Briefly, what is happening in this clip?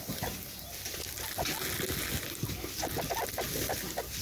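Francolins pecking seed off a wooden stump: many faint, irregular taps and clicks of beaks and feet.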